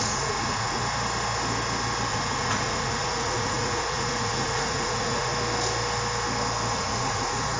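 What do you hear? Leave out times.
Powered dental instrument running steadily in the patient's mouth, a continuous whine and hiss with a few faint clicks.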